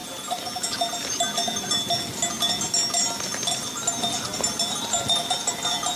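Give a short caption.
Cowbells on walking cattle clinking faintly and irregularly.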